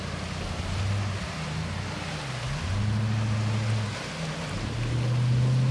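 Land Rover Discovery engine revving up and down several times as it pushes through a deep muddy water hole, with water splashing and churning around it.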